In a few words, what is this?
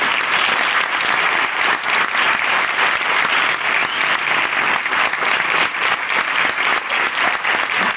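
audience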